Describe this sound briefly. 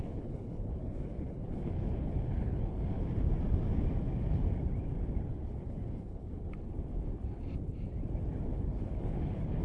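Airflow from a tandem paraglider in flight buffeting the camera's microphone: a loud, steady rumble of rushing wind throughout.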